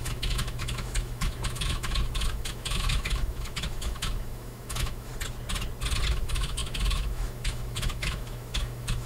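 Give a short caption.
Typing on a computer keyboard: quick, irregular keystroke clicks over a low steady hum.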